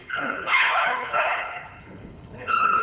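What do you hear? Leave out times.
Small dog barking repeatedly in short, high-pitched barks and yips during an agility run.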